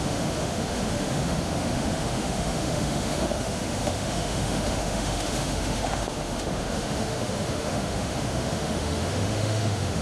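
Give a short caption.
Fast river water rushing over rocks, with four-wheel-drive vehicles driving through it.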